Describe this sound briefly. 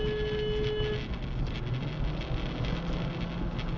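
Steady road and engine noise of a car driving at freeway speed, heard from inside the cabin.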